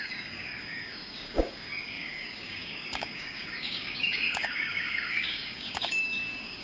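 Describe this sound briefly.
Forest ambience of many birds chirping and calling over a steady high whine.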